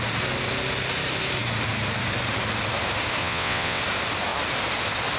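Ocean surf breaking on a beach: a loud, steady rushing noise with no distinct bird calls standing out.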